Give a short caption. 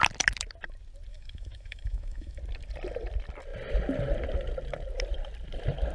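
Water sloshing and gurgling around a swimmer's handheld camera as she goes under and dives, muffled and rumbling underwater.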